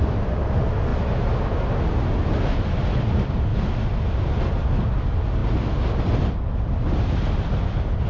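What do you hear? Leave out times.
Car on the move: a steady low rumble of road and engine noise with wind on the microphone.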